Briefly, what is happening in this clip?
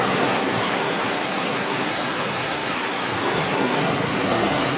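Surf breaking offshore and small waves washing up over the sand at the water's edge.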